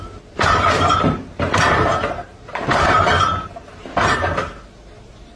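A fridge door banged repeatedly: five sharp bangs about a second apart, each followed by a short clatter.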